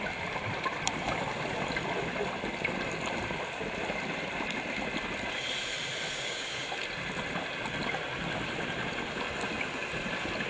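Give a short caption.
Scuba breathing heard underwater.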